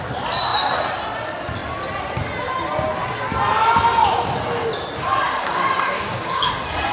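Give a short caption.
Basketball game sounds in a gym: a ball bouncing on the hardwood floor amid short sharp knocks and squeaks, under indistinct voices of players and spectators.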